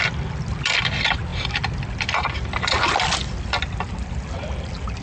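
Steel rake tines scraping and clacking against stones on a shallow creek bed, with water sloshing, as a geode is raked out of the water. Several sharp knocks come in the first four seconds, then only the running water.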